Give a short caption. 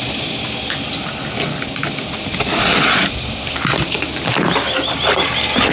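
Utility knife slicing the packing tape on a cardboard box.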